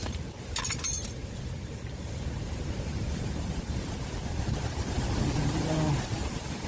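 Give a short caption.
Hand tools clinking against metal under a car.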